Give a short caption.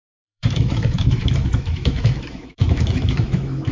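Typing on a computer keyboard: irregular key clicks over a low steady hum, cut by two short stretches of dead silence.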